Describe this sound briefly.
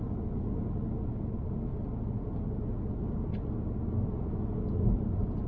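Car driving, heard from inside the cabin: a steady low rumble of road and engine noise, with a few brief low thumps along the way.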